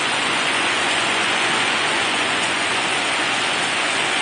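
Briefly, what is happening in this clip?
Heavy rain pouring down in a steady, even hiss on the road and lawns.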